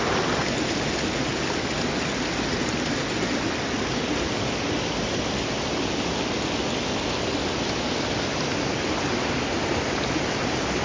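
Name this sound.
waterfall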